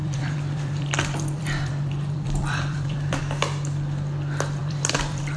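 Scattered light clicks and knocks of a large cooked lobster's hard shell being handled and shifted on a wooden board, over a steady low hum.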